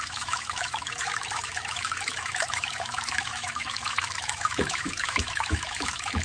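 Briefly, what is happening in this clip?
Small brook babbling and trickling over stones, a steady, flickering rush of water.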